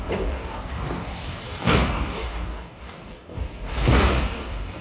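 Two dull thumps about two seconds apart, over a low background hum.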